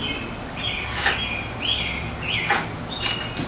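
Birds chirping, a series of short high calls every half second or so, with a few light clicks of something being handled close by.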